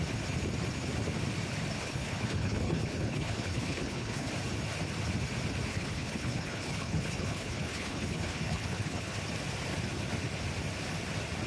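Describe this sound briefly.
Passenger boat's motor running steadily while under way, with water rushing and splashing along the hull.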